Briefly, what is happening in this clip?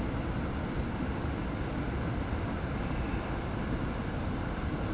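Steady rushing outdoor background noise with no pitch or rhythm, even throughout, with one or two faint clicks.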